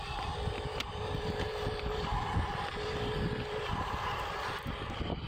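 Huina RC dump truck's small electric motor and gearbox whining as it drives over dirt, the whine coming and going with the throttle, over a steady low rumbling noise.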